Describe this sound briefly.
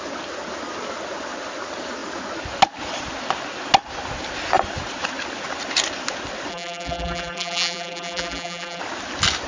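Steady rushing background noise.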